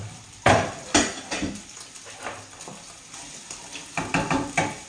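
Kitchen clatter over a frying pan: two sharp knocks about a second in, then a run of lighter clicks near the end as a utensil works in the pan, with the soffritto sizzling softly underneath.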